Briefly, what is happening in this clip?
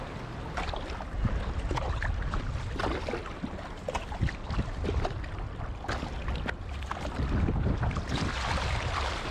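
Kayak on moving river water: rushing and splashing water with irregular sharp splashes, and wind buffeting the microphone in a low rumble that swells now and then.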